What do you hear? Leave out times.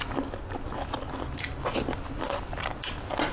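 Close-miked chewing of a mouthful of spicy Thai salad with crisp raw vegetables, with a steady run of short, sharp crunches.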